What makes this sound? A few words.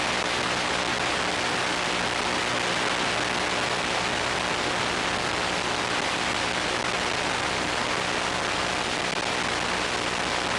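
radio static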